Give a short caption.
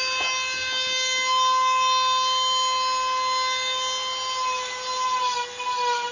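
A small high-speed power tool running with a steady high whine. Its pitch sags a little and the sound turns rough and uneven as it bears on the work.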